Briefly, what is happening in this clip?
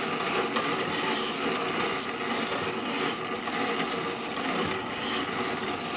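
Super 8 film projector running.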